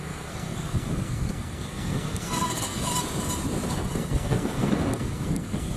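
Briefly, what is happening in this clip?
Motor scooter riding along a city street, heard from the rider's seat: a steady low engine and road rumble with some wind on the microphone.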